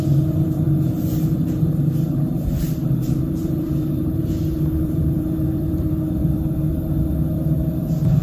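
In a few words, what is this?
exhaust fan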